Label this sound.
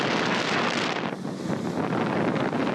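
motorboat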